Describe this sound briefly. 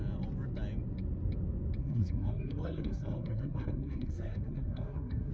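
A car driving, heard from inside the cabin: a steady low rumble of road and engine noise that swells several times along the way.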